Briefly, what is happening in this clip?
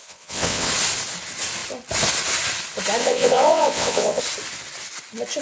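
Thin plastic bag crinkling as it is handled over the mouth of a pot, with a woman's talking over much of it.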